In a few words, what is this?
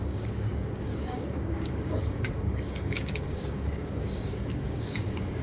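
paintbrush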